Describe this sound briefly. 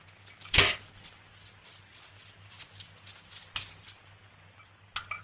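Sharp metal knocks and clanks from a fire extinguisher and a metal pail being handled.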